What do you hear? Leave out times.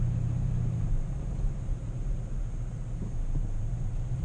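Car engine and road noise while driving.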